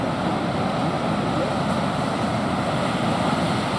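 Ocean surf breaking and washing along the beach: a steady rush of waves, with some wind noise on the microphone.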